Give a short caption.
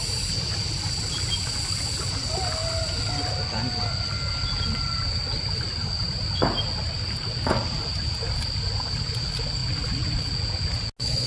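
Insects shrilling in one steady high drone over a low rumble of outdoor background noise, with a couple of faint clicks.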